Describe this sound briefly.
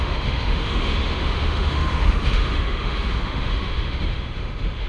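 Wind buffeting the microphone of a camera on a moving bicycle, a steady heavy rumble with road and tyre noise.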